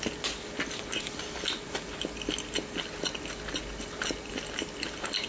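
Close-up crunchy chewing of croffle (croissant-dough waffle), small irregular crunches a few times a second over a faint steady hum.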